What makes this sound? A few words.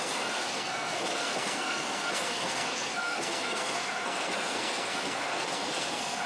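freight train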